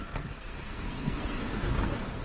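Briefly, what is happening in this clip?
Wind buffeting a ride-along camera's microphone while a mountain bike runs down a trail, with the low rumble of the tyres on the ground.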